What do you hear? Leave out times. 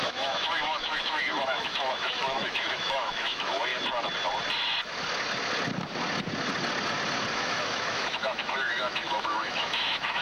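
Indistinct voices over loud, steady vehicle noise, with the dull, muffled sound of worn field-camcorder tape audio; the talk comes and goes throughout but cannot be made out.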